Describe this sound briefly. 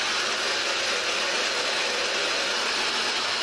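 Soocas A1 (Nova) high-speed hair dryer running steadily, a smooth rushing of air with a faint high whine in it.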